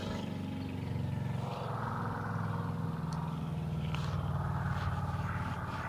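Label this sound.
vehicle engine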